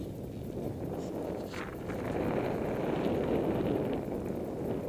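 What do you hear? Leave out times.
Snowboard running through deep powder snow.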